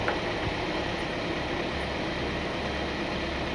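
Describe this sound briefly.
Diesel engines of a telehandler and a rollback tow truck running while the telehandler drags a burned chassis off the tilted bed.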